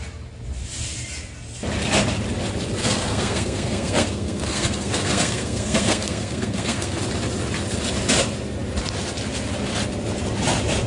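A hand stirring through a heap of small ivory-coloured rings, which clatter against one another in a continuous rattle with many sharp clicks. It starts about one and a half seconds in and cuts off suddenly.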